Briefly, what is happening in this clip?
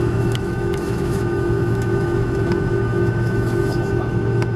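Cabin noise of an Airbus A330 taxiing after landing: the engines at idle give a steady hum with a whine held on one pitch, and a few light clicks and rattles sound over it.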